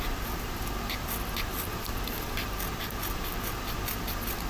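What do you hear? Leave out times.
Scissors cutting small ovals out of folded paper: faint, irregular snips with small clicks of the blades.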